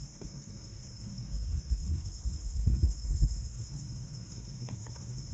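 Steady, high-pitched chorus of insects in a summer meadow, running without a break. A low rumble swells and fades in the middle.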